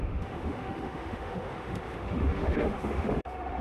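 Wind buffeting the microphone over a steady hum, with faint voices a little past the middle.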